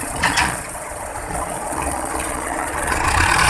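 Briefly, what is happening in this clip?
Diesel engine of a 510 farm tractor labouring as it pulls a heavily loaded sand trailer.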